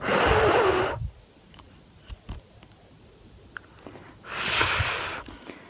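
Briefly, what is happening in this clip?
A person blowing hard on freshly painted fingernails to dry the top coat.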